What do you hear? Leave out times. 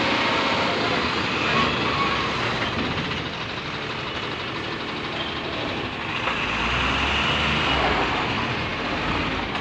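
Diesel engine of a loaded-looking multi-axle Tata Signa tipper truck running as the truck drives slowly past.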